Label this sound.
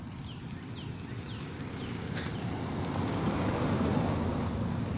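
bird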